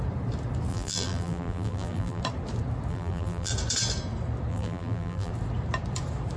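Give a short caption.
Metal kitchen tongs clinking against a stainless steel Instant Pot inner pot and a ceramic plate as cooked whole potatoes are lifted out and set down.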